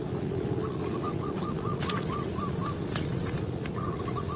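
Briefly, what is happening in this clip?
Birds calling: runs of quick, evenly repeated chirps, with faster high, upward-flicking notes in between, over steady outdoor background noise and a thin steady high tone.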